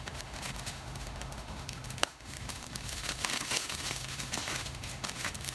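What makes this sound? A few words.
plastic wrapper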